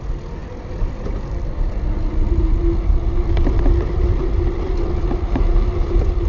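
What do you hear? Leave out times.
Ride on an early-1990s Bianchi Alante mountain bike.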